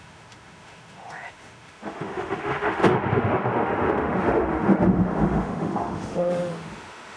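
Thunder from a close lightning strike: a rumble builds about two seconds in, breaks into a sharp crack a second later and rolls on for several seconds, then cuts off near the end.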